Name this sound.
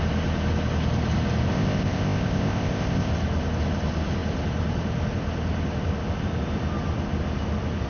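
hum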